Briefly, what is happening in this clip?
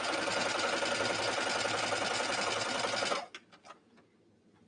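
Brother computerized sewing machine stitching a long 5 mm straight basting stitch for gathering.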